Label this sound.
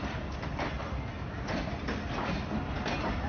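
train wheels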